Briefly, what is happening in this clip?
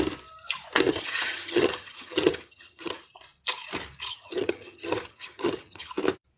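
Crushed ice being chewed with the mouth close to the microphone: a dense, uneven run of loud crunches with short pauses between mouthfuls.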